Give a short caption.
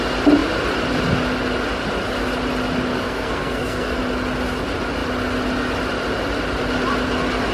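Steady rain on a barn roof.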